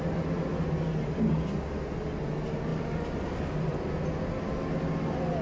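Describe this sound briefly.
Scania L94UB single-deck bus's 9-litre diesel engine and drivetrain heard from inside the saloon as the bus pulls away.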